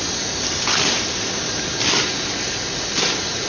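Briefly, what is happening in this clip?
Rustling of vegetation.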